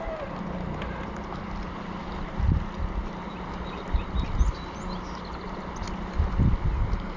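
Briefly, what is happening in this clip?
Wind buffeting the microphone on an open boat, with water lapping against the hull.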